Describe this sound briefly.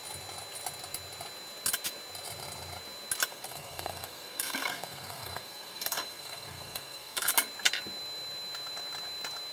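Scattered sharp clicks and rattles of a screwdriver, screws and metal ceiling-fan parts being handled as the fan is taken down.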